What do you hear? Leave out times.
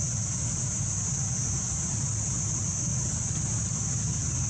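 Steady high-pitched buzz of cicadas over a low, steady rumble.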